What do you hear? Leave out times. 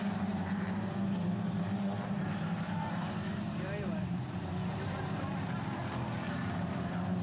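Engines of several old stock cars revving and running hard without a break, their pitch rising and falling as the cars race around the track.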